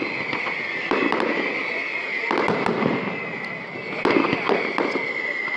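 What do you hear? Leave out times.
Fireworks display: a continuous, irregular volley of sharp bangs and crackles from shells and ground pieces, over a high whistling tone that keeps recurring for most of the stretch.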